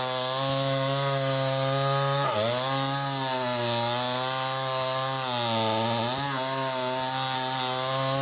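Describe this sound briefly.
Stihl 070 two-stroke chainsaw cutting through a mango-tree log.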